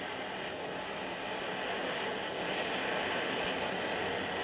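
Handheld butane torch burning with a steady rushing hiss as its blue flame heats copper and silver wire for sweat soldering.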